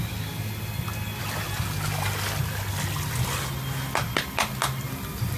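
Water lapping and trickling at the edge of a dock, over a steady low hum. About four seconds in there is a quick run of four sharp clicks.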